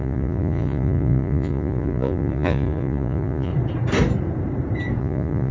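A dog barking in the distance: a few short, sharp barks, the loudest about three and a half seconds in, over a steady low rumble of outdoor background noise.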